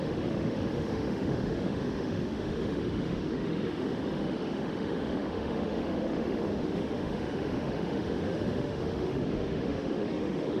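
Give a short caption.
Ocean surf washing up the beach, with wind buffeting the microphone in a steady low rumble.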